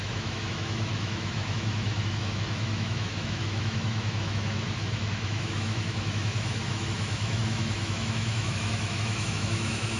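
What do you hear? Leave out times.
SEPTA Silverliner V electric multiple-unit train pulling out of an underground station platform and passing close by.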